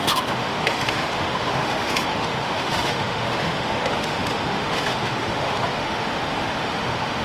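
Aluminium foil crinkling a few times as food is mixed by hand inside a foil packet, over a steady rushing background noise.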